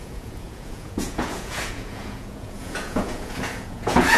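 A few scattered soft thuds and rustles, as of footsteps on hard flooring and a handheld camera being moved, in a small room.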